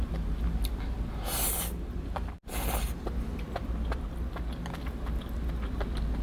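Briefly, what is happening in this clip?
Close-miked eating of instant noodles: several loud slurps of noodles sucked in off chopsticks, with wet chewing clicks in between, over a steady low rumble.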